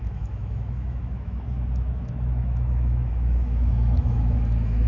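A steady low rumble that grows a little louder about two seconds in.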